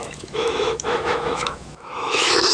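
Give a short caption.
Close-miked eating sounds: wet chewing and crunching of spicy kimchi stew with rice, with many small mouth clicks and smacks.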